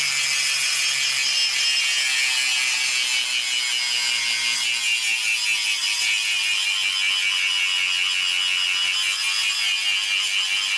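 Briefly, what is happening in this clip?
Hand-held angle grinder grinding a forged steel machete blade, running with a steady high whine.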